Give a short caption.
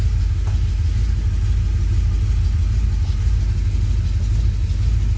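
1978 Jeep J-series pickup's engine running during a slow test drive: a steady low rumble with no marked revving or change.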